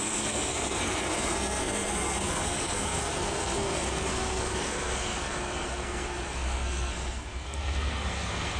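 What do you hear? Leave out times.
Steady highway traffic, with a coach bus passing close at speed.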